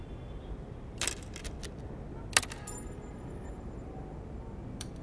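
A few clicks of a portable CD player being worked by hand, its lid and buttons, over near silence: a small cluster about one and a half seconds in, the sharpest click about two and a half seconds in, and two light clicks near the end.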